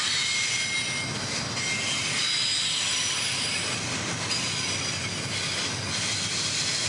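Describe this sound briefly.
Double-stack intermodal container train rolling past: the steady rumble and clatter of steel wheels on rail.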